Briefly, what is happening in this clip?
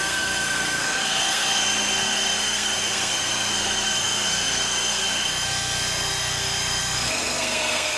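Cordless drill spinning up and running steadily as a freshly resharpened twist drill bit bores into a rusty steel bar held in a vise.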